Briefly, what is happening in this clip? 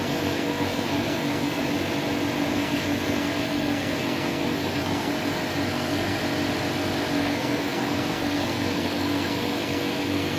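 A steady mechanical hum of a motor or machine running, with a few constant tones over a noisy background.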